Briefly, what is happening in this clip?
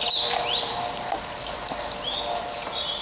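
Birds chirping throughout, with several loud harsh caws.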